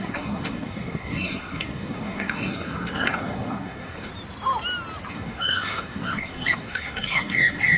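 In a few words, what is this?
bird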